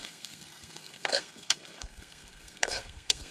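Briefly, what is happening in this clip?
Frog meat sizzling in a metal pan over a wood fire while a metal ladle stirs and scrapes it, with repeated sharp clinks of the ladle against the pan at irregular intervals.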